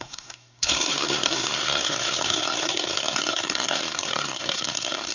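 Homemade caster-wheel prize spinner whirring as it spins fast, starting suddenly about half a second in and running on steadily, easing off slightly.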